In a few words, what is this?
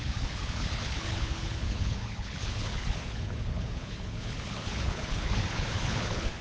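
ocean waves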